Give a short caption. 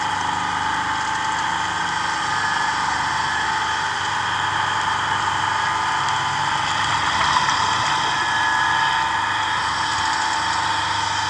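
A boat's engine running, heard underwater as a steady hum with several steady tones.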